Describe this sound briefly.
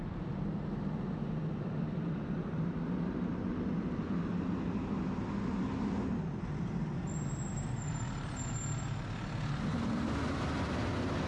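Street traffic passing close by: vehicle engines and tyre noise.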